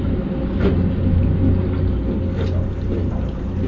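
Boat engine idling steadily with a low hum, and a couple of brief clicks over it.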